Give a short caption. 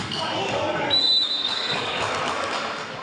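Basketball being dribbled and bounced on a hardwood gym floor during play, over players' and onlookers' voices calling out throughout. It all echoes in the large gymnasium.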